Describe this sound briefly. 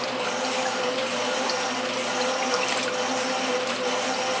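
1968 Kenmore top-load washer running with its agitator churning the load in water.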